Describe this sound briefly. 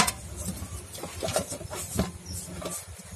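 Hands rubbing coarse salt over a whole scored fish on an aluminium plate. There are irregular wet rubbing and slapping sounds with sharp clicks as the fish is pressed and turned against the metal.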